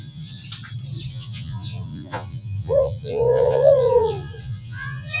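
Barbary dove cooing: a short note about two and a half seconds in, then a longer, rolling coo that drops in pitch at the end. Near the end a higher, steady-pitched call from another animal starts.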